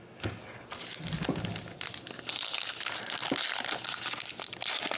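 Foil wrapper of a Prestige football trading-card pack being torn open and crinkled. A few light taps come first, then loud, dense crackling in two spells over the last three and a half seconds.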